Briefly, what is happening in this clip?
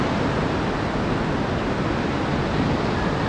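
Steady beach ambience: sea surf and wind rushing on without a break.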